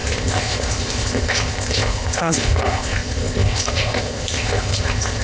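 Sparse raindrops tapping irregularly on an umbrella, a few sharp ticks a second, over a steady low rumble.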